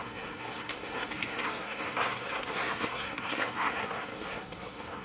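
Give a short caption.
Several dogs play-fighting.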